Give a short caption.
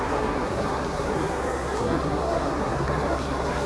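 Water pouring over a dam spillway: a steady, even rush that does not change.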